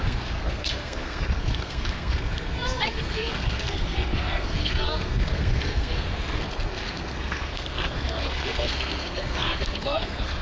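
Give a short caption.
Wind buffeting the microphone with a heavy, uneven rumble, over water slapping and splashing against a kayak as it is paddled through choppy water.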